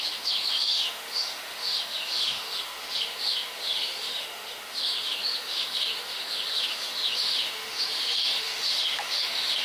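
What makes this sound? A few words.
chirping animals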